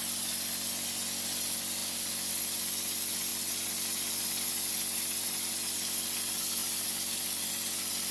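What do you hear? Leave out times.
Motor of a spray rig running steadily under load, with the hiss of a hand spray gun applying a coating.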